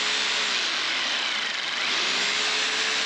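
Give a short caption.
Einhell TC-RH 800 4F corded rotary hammer drill running freely in the air.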